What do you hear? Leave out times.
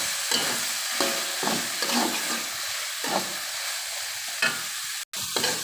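Bakso meatballs in chili paste sizzling in an aluminium wok while a metal spatula stirs them, scraping against the pan in irregular strokes.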